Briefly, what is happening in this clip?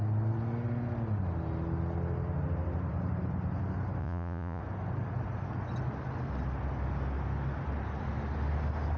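Road traffic at an intersection: car engines idling and pulling away.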